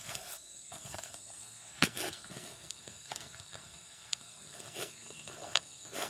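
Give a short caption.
Steady high-pitched insect drone in the dry grassland, with a few sharp clicks and knocks scattered through it.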